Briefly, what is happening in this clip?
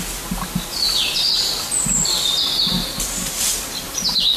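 Songbirds singing in woodland, a string of short high chirping and warbling phrases, busiest in the first two-thirds.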